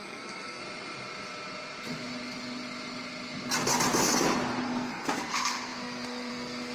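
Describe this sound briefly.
Corrugated roof-sheet roll forming machine running steadily as the sheet feeds through its roller stands.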